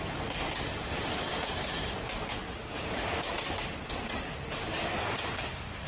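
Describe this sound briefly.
Diesel locomotive hauling a passenger train on approach.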